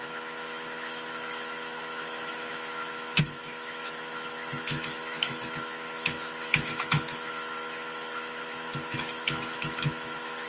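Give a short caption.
Computer keyboard keys clicking in scattered short runs of keystrokes as a line of text is typed, over a steady electrical hum.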